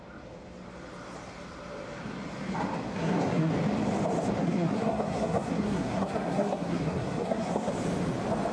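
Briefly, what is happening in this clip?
Hanshin 1000 series electric commuter train passing close, its wheels clattering over the rail joints, with a whining tone from the drive.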